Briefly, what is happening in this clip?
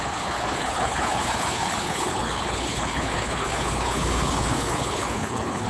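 Steady traffic noise from a busy multi-lane highway, with cars, trucks and buses passing at speed.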